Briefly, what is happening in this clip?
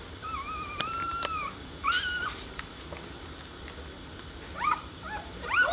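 Five-day-old Kooikerhondje puppies whining and squeaking while nursing.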